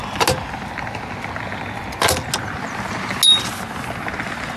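Metal pop-up deck cleats on a boat being worked by hand, three sharp clicks, the last with a brief metallic ring.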